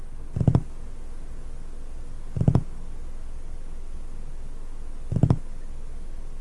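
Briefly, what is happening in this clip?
Knocking from the horror film's soundtrack.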